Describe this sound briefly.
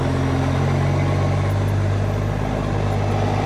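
Cummins ISX inline-six diesel of an International ProStar truck running under way. Its note drops and climbs again several times as the revs change.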